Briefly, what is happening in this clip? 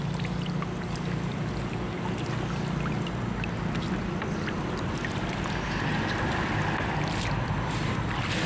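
A small boat engine idling with a steady low drone, with splashing and dripping as a gill net is hauled up out of the river by hand.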